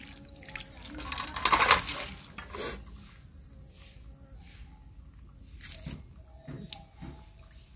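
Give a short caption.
Tap water pouring into an aluminium basin of spinach leaves, with splashing and dripping as the leaves are rinsed and lifted out by hand, and a few sharp knocks.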